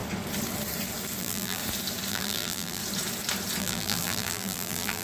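Pumpkin-leaf-wrapped fish parcels sizzling steadily in hot oil in a kadai as they are laid in and pressed down. The hiss brightens about half a second in, with scattered crackles.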